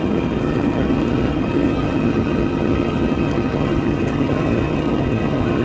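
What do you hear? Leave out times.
Airbus A321's CFM56-5B jet engines spooling up to takeoff thrust, heard from inside the cabin.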